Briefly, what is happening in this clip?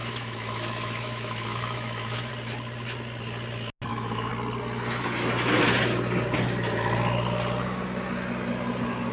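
Diesel engines of a JCB 3DX backhoe loader and farm tractors running with a steady low hum, with scattered knocks and clatter.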